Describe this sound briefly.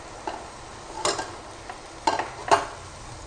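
Metal spatula scraping and clinking against a steel wok over cubed eggplant simmering in tamarind water.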